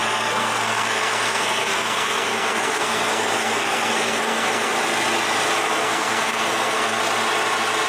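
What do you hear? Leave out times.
Diesel tractor engines of a Mahindra Arjun 605 and a Swaraj 855 revved up to full throttle and held there at a steady pitch as they pull against each other in a tug-of-war, the engines straining under heavy load.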